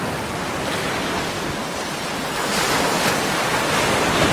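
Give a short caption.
Ocean surf breaking on a beach.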